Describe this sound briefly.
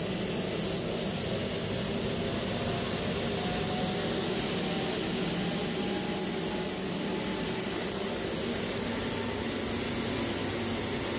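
Homebuilt turbocharger-based turbojet engine running with a steady high-pitched whine over a rushing roar.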